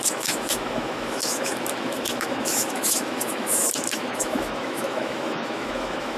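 Trading cards being handled: faint, scattered short swishes and clicks as cards slide against one another and are flicked through, with the clearest ones about half a second in and around four seconds.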